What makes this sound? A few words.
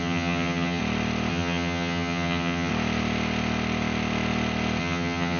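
generator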